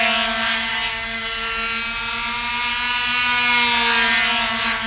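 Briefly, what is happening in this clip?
Small Cox model-airplane engine on a control-line stunt plane, running steadily at a high buzzing pitch.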